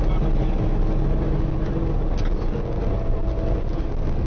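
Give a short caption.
Steady low rumble of a moving bus heard from inside the cabin, engine and road noise together.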